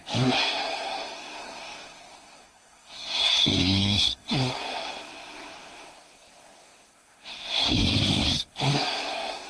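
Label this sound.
snoring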